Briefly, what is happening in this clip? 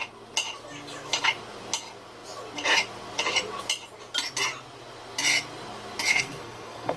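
Kitchen knife chopping a tomato on a plastic cutting board.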